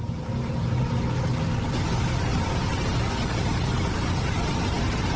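Steady wind rumbling and hissing across a camera microphone outdoors in a snowstorm, heaviest in the low end, with no distinct call or footstep standing out.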